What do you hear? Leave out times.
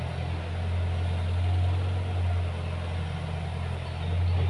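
A low rumble that keeps swelling and easing.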